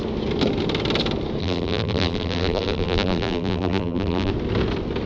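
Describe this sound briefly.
Wind buffeting a camcorder microphone outdoors: a loud, steady rumble with bursts of crackling, over a faint steady hum.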